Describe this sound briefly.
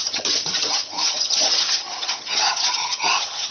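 Two English bulldogs scrambling after a laser dot on a hardwood floor: a steady patter of claws clicking and scraping on the boards, with the dogs' own vocal noises now and then.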